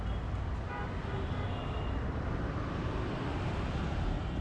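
Steady road traffic noise from a busy city street: the continuous low rumble of passing engines and tyres.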